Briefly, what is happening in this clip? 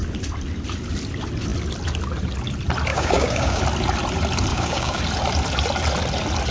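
Floodwater running off into a terrace floor drain that had been clogged.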